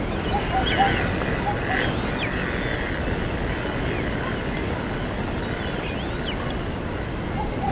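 Near quiet outdoor ambience with faint bird calls: short high chirps scattered through, and a few brief lower calls about half a second in and again near the end.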